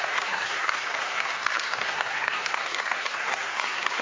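A roomful of people applauding steadily, a dense patter of many hands clapping.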